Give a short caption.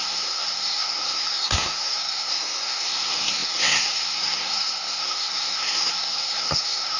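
Steady high-pitched insect chorus. It is broken by scattered knocks and taps, two of them sharp and loud.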